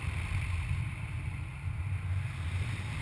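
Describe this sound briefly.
Rushing wind buffeting the microphone of a paraglider in flight, a steady low rumble.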